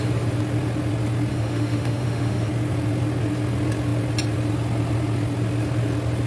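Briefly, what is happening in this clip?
Cauliflower pakoras in gram-flour batter deep-frying in hot oil, a steady sizzle, over a steady low mechanical hum.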